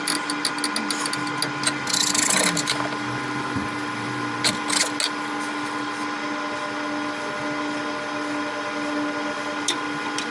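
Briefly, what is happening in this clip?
Soft kitchen handling noises while stuffed dough balls are shaped by hand and set on a plate: scattered light clicks and taps, with a few sharper ones, over a steady low hum.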